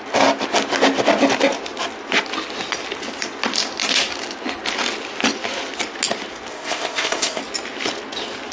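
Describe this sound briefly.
Cardboard box being opened by hand.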